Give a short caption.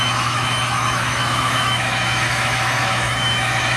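Heat gun running steadily, its fan blowing hot air over wet resin to warm it so it flows. A constant low hum and rush of air, with a thin steady high tone on top.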